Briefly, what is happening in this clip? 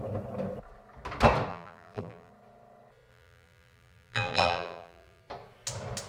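Kitchen handling sounds: about half a dozen knocks and clunks of doors and cookware.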